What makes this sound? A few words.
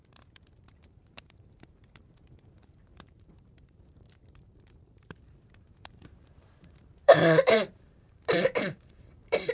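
cough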